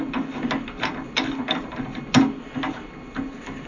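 Irregular metallic clicks and clatter from a four-jaw scroll chuck on a wood lathe as its key is worked to close the jaws onto a wooden block. The loudest click comes a little past halfway.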